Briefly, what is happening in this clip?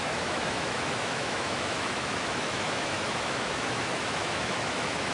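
Steady, even rushing noise with no rhythm or pitch.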